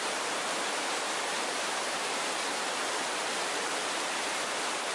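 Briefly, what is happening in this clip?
Mountain creek rushing and splashing over boulders in a steady whitewater roar.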